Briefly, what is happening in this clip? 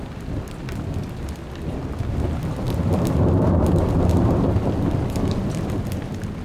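Rain falling, with two long rolls of thunder.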